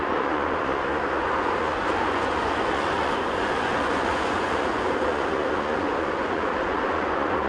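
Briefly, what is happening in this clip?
Boeing 787-8 airliner's GEnx turbofan engines running loud and steady on the landing rollout.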